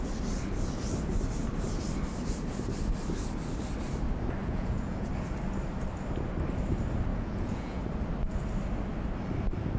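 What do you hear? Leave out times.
Blackboard duster rubbing back and forth across a chalkboard, wiping it clean in a long, continuous scrubbing.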